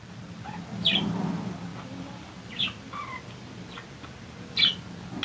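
Pet budgerigar chirping and warbling: sharp high chirps about a second in, near three seconds and near five seconds, with a few short falling notes between them.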